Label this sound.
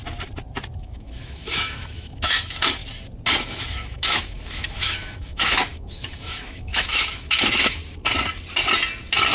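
digging tool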